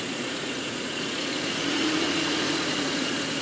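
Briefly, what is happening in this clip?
A Ford Ranger pickup's engine running as the truck drives across a field towing a weighted homemade plank-and-plywood drag.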